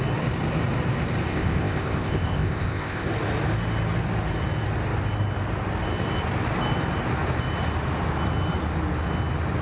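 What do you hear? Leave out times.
Pickup truck engine running steadily as it reverses a boat trailer down a ramp.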